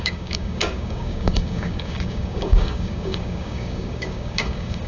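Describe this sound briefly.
Hand tools clinking and clicking on the hex-head bolts and aluminum head of a pressure washer pump as the bolts are worked loose: scattered sharp metallic ticks at irregular intervals.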